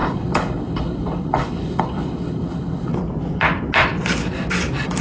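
Kitchen knife cutting carrots into matchsticks on a cutting board: scattered light knocks of the blade, with two louder ones a little under three and a half seconds in.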